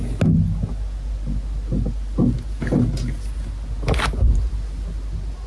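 Knocks and bumps from a car being loaded, heard through a window: a sharp knock about half a second in, a few softer clicks, and a heavier thump about four seconds in, over a low steady hum.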